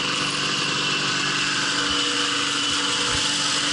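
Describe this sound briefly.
Polaris Indy snowmobile's two-stroke engine running under way, its pitch rising and falling with the throttle.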